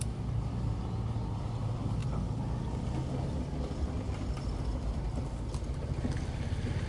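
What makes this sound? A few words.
vehicle engine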